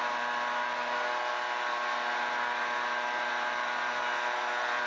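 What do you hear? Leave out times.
Petrol backpack leaf blower running at a steady speed, its engine hum under the hiss of air blowing out of the tube.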